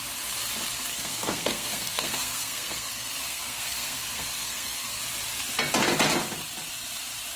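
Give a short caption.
Dried molokhia (jute mallow) leaves and garlic sizzling steadily in a nonstick wok as a wooden spatula turns them.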